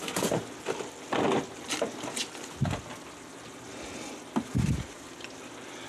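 Plastic spice jars being handled and taken from a kitchen cupboard: irregular short knocks, clicks and rattles.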